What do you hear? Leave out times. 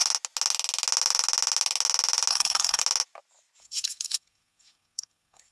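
Ball-peen hammer tapping rapidly on the steel pin end and washer through a mezzaluna's wooden handle, peening the pin over to fix the handle.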